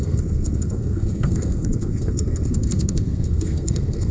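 Wind buffeting a body-worn camera's microphone: a low, uneven rumble, with quick faint ticks and clicks over it throughout.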